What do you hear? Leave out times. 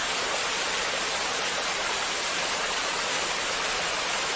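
Steady hissing outdoor background noise.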